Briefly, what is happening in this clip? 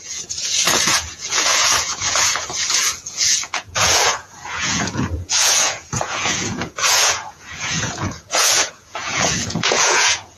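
Hands crushing crumbly baking-soda chunks and rubbing them through loose powder.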